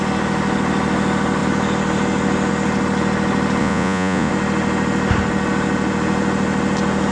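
Vehicle engine idling steadily, a low even hum, with a short low thump about five and a half seconds in.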